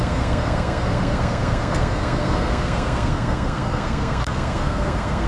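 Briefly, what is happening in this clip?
Mercedes-Benz Actros truck driving along at a steady pace: a continuous low engine drone mixed with road noise, with short clicks or knocks now and then.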